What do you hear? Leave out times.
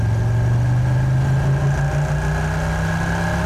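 1971 Plymouth Road Runner's V8 pulling under acceleration, heard from inside the cabin, its note rising slowly in pitch. The car is gaining speed slowly: the engine is down on power, running with too little ignition advance.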